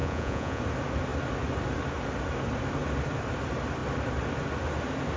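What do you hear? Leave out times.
Steady low rumble of a truck on the move, heard from inside the cab: engine and tyres running on a snow-covered road.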